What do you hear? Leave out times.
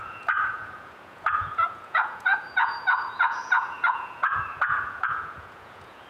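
Turkey hunter's pot (slate) friction call worked with a striker, giving a run of sharp, scratchy hen yelps.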